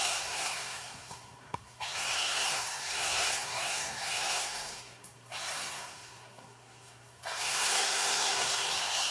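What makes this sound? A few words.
carving knife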